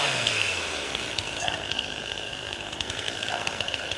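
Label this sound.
chainsaw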